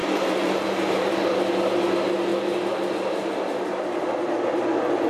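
O gauge model train running on three-rail track: a steady rumble of wheels on the rails with a steady electric hum.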